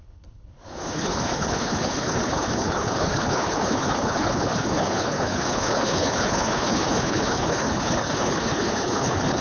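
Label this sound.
floodwater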